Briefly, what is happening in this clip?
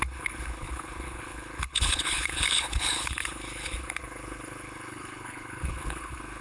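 ATV engine running over a rough dirt trail, with frequent knocks and rattles from the bumps.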